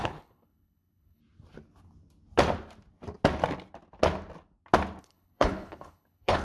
Me trying to make cardboard boxes sound like some one breaking through a door like Jack Nicholson in The Shining.